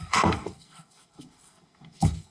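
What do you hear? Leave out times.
Plastic air filter housing and intake hose being handled and pushed into place: scattered knocks and clicks.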